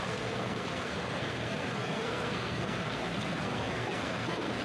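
A steady rushing noise throughout, with faint voices in the distance.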